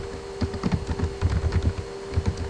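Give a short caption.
Typing on a computer keyboard.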